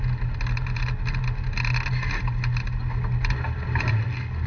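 Off-road vehicle engine running steadily at low speed, with irregular clicks and crunches over it.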